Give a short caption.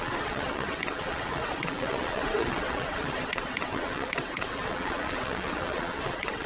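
Computer mouse button clicking: two single clicks.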